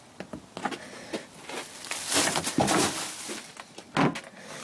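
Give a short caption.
A plastic wheelie bin being handled.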